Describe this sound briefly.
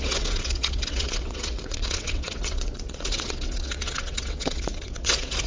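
Small clear plastic zip bag crinkling as hands handle it and pull at its top. It gives a run of small crackles.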